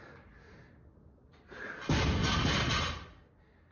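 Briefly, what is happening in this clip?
Hard, rhythmic breathing from exertion.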